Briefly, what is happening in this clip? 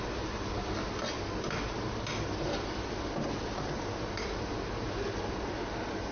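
A metal utensil stirring sauce in a frying pan, with several sharp clinks and scrapes against the pan.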